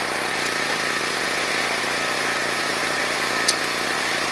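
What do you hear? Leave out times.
An engine running steadily at an even idle, with one or two faint ticks.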